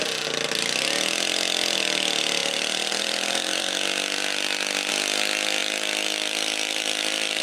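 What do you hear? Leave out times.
Modified garden tractor engine running hard at high revs under load, dragging a stoneboat.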